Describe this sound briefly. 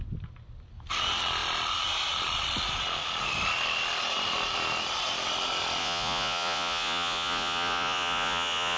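Reciprocating saw (Sawzall) running steadily as it cuts a pig carcass's ribs away from the spine.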